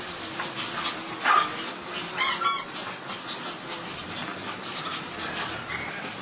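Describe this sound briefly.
A litter of puppies at play: a handful of short, high yips over a steady background of noise.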